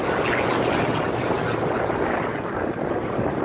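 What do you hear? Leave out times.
Supermarine Spitfire's V12 piston engine droning steadily as the fighter flies past, with wind buffeting the microphone.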